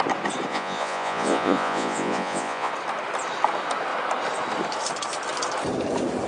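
Irregular light clicks and knocks from hands handling plastic trim and a wiring connector, over a steady background hiss. The background changes abruptly about five and a half seconds in.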